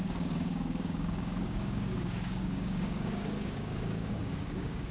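Car engine running with a steady low hum and road noise, heard from inside the cabin while driving through a flooded street.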